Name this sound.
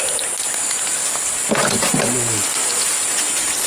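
insects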